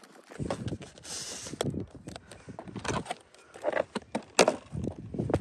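Handling noise of a model plane's outer wing being slid onto its square wing spar and pressed against the centre wing: scattered light knocks, scrapes and rustles, with a sharper knock about four and a half seconds in.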